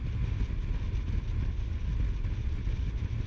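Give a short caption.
Suzuki GSF1250S Bandit's inline-four engine running at a steady highway cruise under a constant heavy rush of wind and road noise.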